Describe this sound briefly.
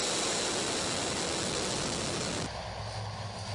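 Loud, even noise of a MiG-31's twin afterburning jet engines at full power on the takeoff run.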